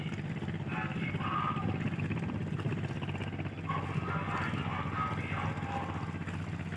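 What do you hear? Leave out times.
Steady low diesel drone of a large ship's engines running at the berth, with indistinct voices coming and going over it.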